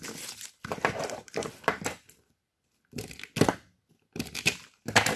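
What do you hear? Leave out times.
Old wrapping tape being torn and peeled off an AW11 MR2 chassis wiring harness, with crinkling and rustling as the wires are handled, in irregular bursts.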